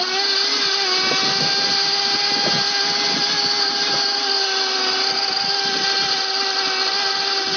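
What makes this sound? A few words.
model boat engine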